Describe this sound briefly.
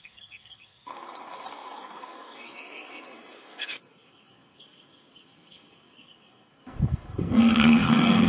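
Animal calls.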